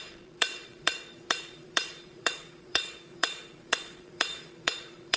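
Cross-peen hammer with a 3/8 inch radius peen striking hot mild steel on an anvil in a steady rhythm, about two blows a second, each with a short metallic ring, over a steady low hum. The blows are set side by side, not on top of each other, to texture the face of a forged oak leaf.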